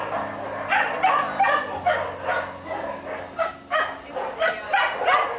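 Dogs barking and yipping, short high calls following one another several times a second.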